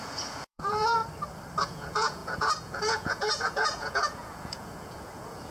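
Canada geese honking loudly: a rapid run of a dozen or so honks, about four a second, that starts about a second in and stops about three seconds later.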